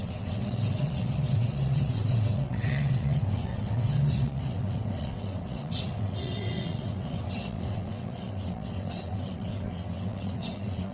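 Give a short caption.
A hand scrubbing a metal utensil with damp Pitambari cleaning powder: a continuous scratchy rubbing with many small irregular ticks as the gritty paste is worked over the metal to polish it.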